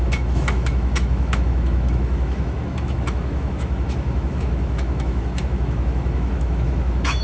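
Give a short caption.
Hand tools working on a truck's air disc brake caliper.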